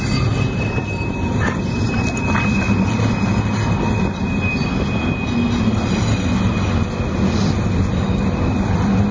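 Wind buffeting the microphone: a steady low rumble with a rushing hiss over it.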